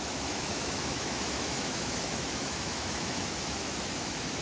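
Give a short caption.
Small mountain river rushing steadily over boulders and through rapids.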